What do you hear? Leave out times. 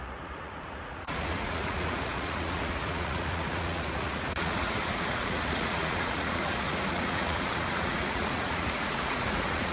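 Rushing water of a mountain stream, a steady hiss.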